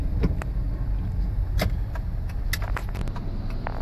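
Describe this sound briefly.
Steady low road and engine rumble of a moving vehicle, heard from on board.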